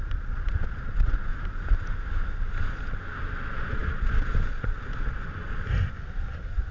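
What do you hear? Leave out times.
Skis hissing and scraping over wind-crusted snow on a fast downhill run, with wind buffeting the helmet-camera microphone as a steady low rumble.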